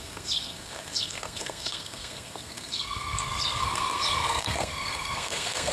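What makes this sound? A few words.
RC model motor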